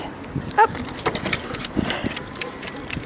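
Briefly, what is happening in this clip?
Light clicks and taps of a dog moving on paving stones on a leash.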